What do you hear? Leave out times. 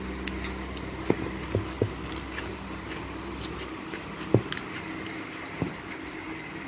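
Steady background hum with a few short, soft knocks from hands and the phone touching the tabletop.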